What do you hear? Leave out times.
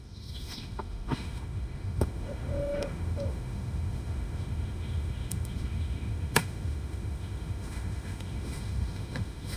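Scattered sharp knocks and clicks.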